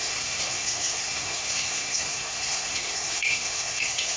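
Akara (bean-batter fritters) frying in hot oil in a pan: a steady sizzle with scattered small pops, the sharpest about three and a half seconds in.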